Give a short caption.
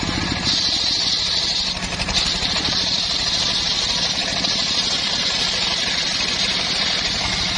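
Large homemade circular sawmill blade ripping through a log, its drive motor running steadily underneath.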